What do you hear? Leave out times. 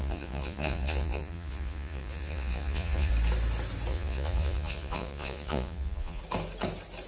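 Wire whisk beating cake batter in a bowl: steady stirring and scraping.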